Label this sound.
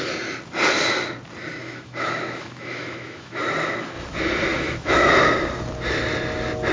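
breathing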